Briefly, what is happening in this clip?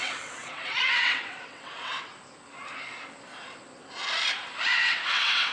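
A flock of scarlet macaws squawking: a string of harsh, raspy calls.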